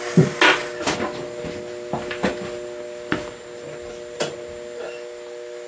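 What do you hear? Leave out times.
Steady electrical hum from the powered O gauge model train layout while the steam locomotive stands still.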